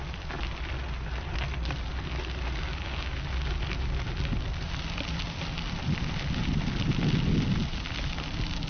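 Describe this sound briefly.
Bicycle tyres crunching and crackling over a gravel trail, with a low wind rumble.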